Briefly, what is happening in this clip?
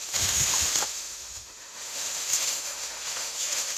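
Leafy cut branches and vines rustling and crackling as they are grabbed and gathered by hand, with footsteps on grass.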